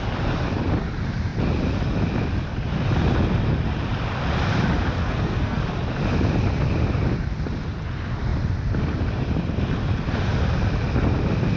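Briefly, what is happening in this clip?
Wind rushing over a body-mounted camera's microphone during a downhill ski run, with skis scraping over groomed snow.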